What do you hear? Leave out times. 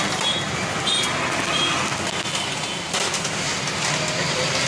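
A few sharp clicks of plastic printer parts being handled inside an open inkjet printer.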